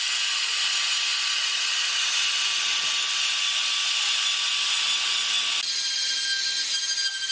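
Handheld rotary tool with a fine bit running at high speed and grinding into wood. Its whine is steady, then shifts to a different pitch about five and a half seconds in.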